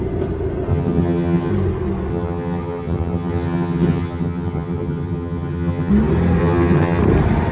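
Lada Niva engine revving in surges as the car crawls over rough forest ground, with a single sharp knock about seven seconds in.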